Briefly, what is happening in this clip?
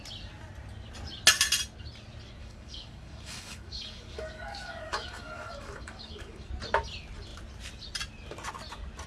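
Small metal stove parts and hand tools clicking and clanking as an old portable gas stove is worked on by hand.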